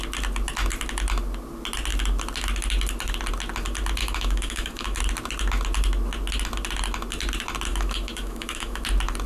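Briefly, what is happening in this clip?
Continuous fast typing on a foam-dampened 65% custom mechanical keyboard (Think6.5 v2, FR4 plate, JWK Dogikon switches lubed with Krytox 205g0), giving a steady stream of key clacks.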